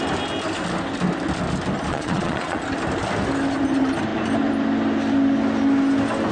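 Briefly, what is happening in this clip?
Shark 1100 hydraulic scrap shear working: a steady, loud machine noise with a pump hum that drops in and out, and occasional sharp metallic clicks as the ram presses down on a load of scrap metal and rises again.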